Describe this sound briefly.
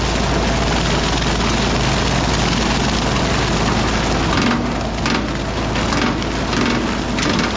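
RK37 tractor engine running steadily while its bush hog rotary cutter chews through brush.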